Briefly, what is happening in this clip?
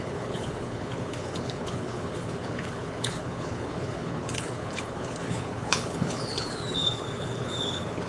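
Fried chicken being torn apart by hand and eaten: scattered sharp clicks and wet smacks of pulling meat and chewing. They sit over the steady hum of a room air conditioner.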